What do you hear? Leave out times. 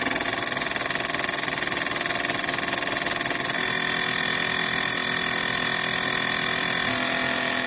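An ASNU injector flow bench firing eight uncapped fuel injectors in a dynamic test.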